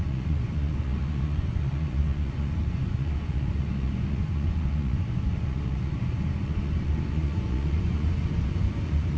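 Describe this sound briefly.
Cabin noise of an Airbus A350-900 taxiing: a steady low rumble from its Rolls-Royce Trent XWB engines at taxi power and the rolling airframe.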